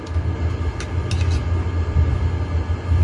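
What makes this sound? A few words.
spoon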